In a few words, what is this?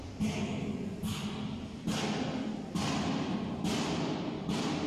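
thuds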